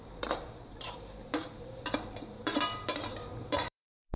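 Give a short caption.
Steel spoon scraping and clinking against a stainless steel plate and bowl, pushing chopped onion, tomato and herbs off the plate: a run of irregular sharp scrapes and taps.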